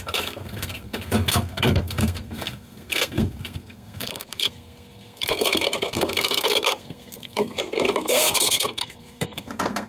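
Irregular knocks, clicks and scraping from hanging an over-the-range microwave under a wooden wall cabinet and working by hand at the mounting bolt holes inside the cabinet. There are two longer rough scraping stretches in the second half.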